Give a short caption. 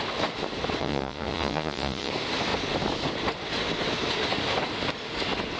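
Passenger train running along the line, its wheels clattering steadily over the rails, heard from a carriage window.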